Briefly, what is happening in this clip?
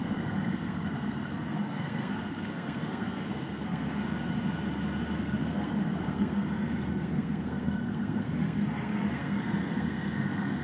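Steady running noise heard inside the cabin of an E5-series Shinkansen at speed: a low rumble with a few faint, steady high whines over it.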